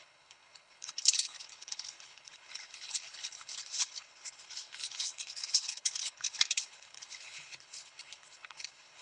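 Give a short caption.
Paper rustling and crinkling as hands fold and turn a small folded-paper puzzle.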